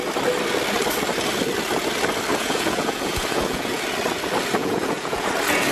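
Off-road buggy engine running as it drives over a bumpy dirt track, a steady dense drone with a few low bumps past the middle.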